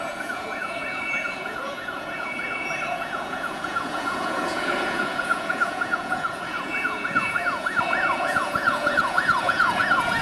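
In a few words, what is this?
siren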